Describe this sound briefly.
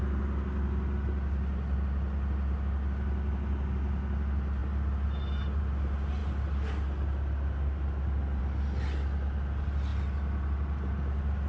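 An empty oil tanker truck running at road speed, heard from inside the cab: a steady low engine drone with road noise.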